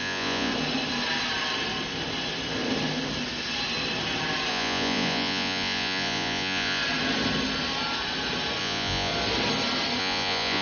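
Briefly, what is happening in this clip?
Concrete mixer starting up and running steadily, its rotating drum giving a continuous mechanical rumble with faint ringing metallic tones.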